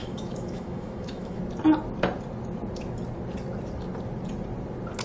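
Close-miked eating sounds: soft chewing and small wet mouth clicks, with a couple of slightly louder clicks about two seconds in.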